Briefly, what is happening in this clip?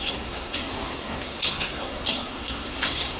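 Close-up chewing of a mouthful of rice: irregular wet mouth clicks and lip smacks.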